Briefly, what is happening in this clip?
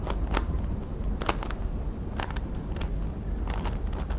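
3x3 Rubik's cube being turned by hand during a solve: irregular sharp plastic clicks as its layers snap round, sometimes several close together, with short pauses between, over a faint low steady hum.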